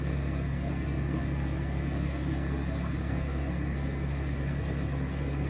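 Steady low electric-motor hum with a faint high whine above it, running evenly without change.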